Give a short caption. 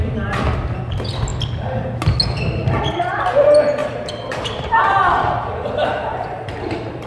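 Badminton rackets striking a shuttlecock, heard as sharp irregular smacks through a rally, mixed with players' voices calling out, in a large echoing sports hall.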